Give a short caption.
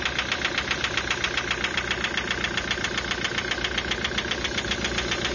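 Ford Mondeo Mk3 2.0 TDCi (FMBA) diesel idling with a steady, rapid knock from its Delphi common-rail injectors.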